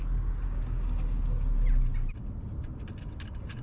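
A low steady rumble cuts off suddenly a little over two seconds in, followed by a quick run of light clicks from a hand tool working the bolt of an idler pulley. Birds chirp briefly in the background.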